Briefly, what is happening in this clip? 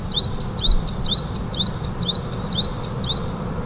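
A bird calling in the background.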